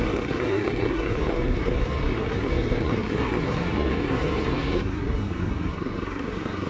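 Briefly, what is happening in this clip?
Off-road motorcycle engine running while riding.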